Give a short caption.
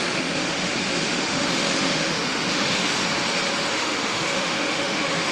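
The four TP400 turboprop engines of an Airbus A400M Atlas running loud and steady as the aircraft taxis on the runway, a dense propeller-and-turbine noise with a steady whine.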